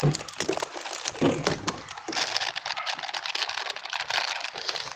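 Plastic snack packet crinkling as it is handled and cut open with scissors.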